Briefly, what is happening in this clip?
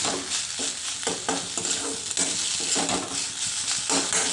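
Fish, onion, ginger, garlic and green chilli frying in oil in a kadai, sizzling steadily while a metal spoon stirs and scrapes through the mixture.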